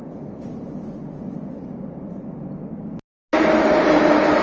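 Steady low rumble of a metro station platform. After a brief cut, a metro train enters the station, much louder, with a rushing rumble and a motor whine that slowly drops in pitch as it slows.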